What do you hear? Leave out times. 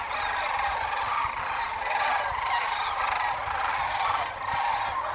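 A large flock of geese calling in flight, many overlapping honks merging into a steady chorus.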